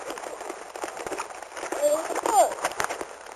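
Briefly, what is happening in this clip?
Distant shouting voices, a few short yells with rising and falling pitch, over a steady background hiss.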